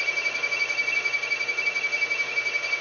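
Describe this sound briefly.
Milling machine running with a boring head taking a cut in the lathe apron's shaft hole, a steady machine sound with a strong high whine.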